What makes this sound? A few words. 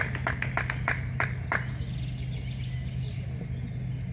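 applause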